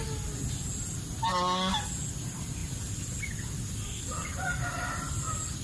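A white domestic goose gives a single short honk about one and a half seconds in. Fainter bird calls follow a few seconds later over a steady high buzz.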